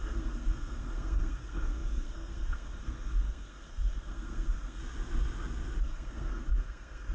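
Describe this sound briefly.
Wind and movement rumbling on a head-mounted action camera's microphone during a walk along a wooden boardwalk, with faint voices in the background.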